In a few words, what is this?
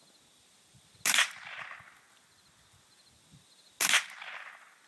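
rifle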